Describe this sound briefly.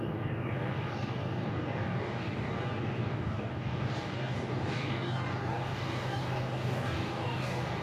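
Union Pacific diesel-electric freight locomotives approaching.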